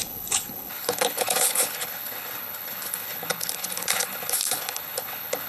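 Light clicks, taps and rustles of hands handling a small 3D-printed plastic robot chassis and driving an M3 screw with a screwdriver, scattered irregularly from about a second in.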